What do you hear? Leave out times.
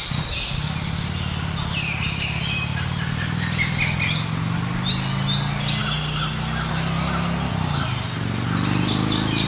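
Small songbirds calling over and over in short, high notes.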